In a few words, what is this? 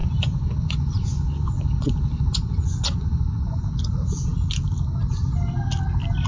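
bird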